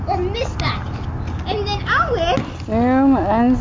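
Children's voices talking and calling out, building to loud, high, drawn-out calls in the last second. About two and a half seconds in there is one sharp thud of a basketball bouncing on the asphalt.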